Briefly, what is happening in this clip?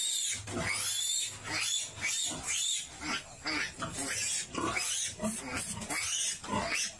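Newborn piglet squealing loudly in a rapid string of short, high-pitched cries while it is held for tail docking and its iron injection: the distress squeal of a handled piglet.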